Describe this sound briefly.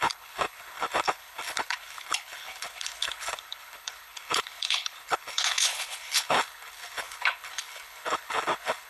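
Irregular small clicks and short scrapes of a utility knife blade working into a wooden chopstick, with a steel nail being handled and fitted against it. The sharpest, longest scraping comes as a cluster late on.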